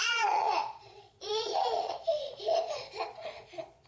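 Baby laughing in two long bursts, a short one of about a second and then a longer one of over two seconds after a brief pause.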